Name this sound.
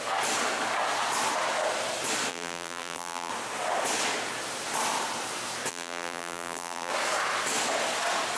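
spray gun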